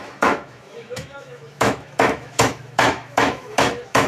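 Large knife chopping through fish flesh onto a wooden chopping block: two sharp chops, a pause of about a second, then a steady run of seven chops at about two and a half a second.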